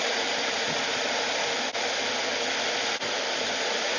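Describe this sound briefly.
Steady, even background noise like a running fan, with no speech and no distinct knocks or strokes.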